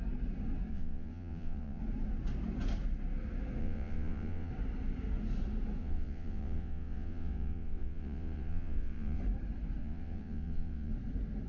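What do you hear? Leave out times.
Seoul Metro Line 2 subway train heard from inside the car.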